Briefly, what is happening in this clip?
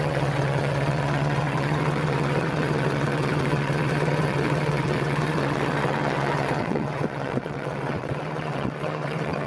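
Massey Ferguson 250 tractor's three-cylinder Perkins diesel idling steadily.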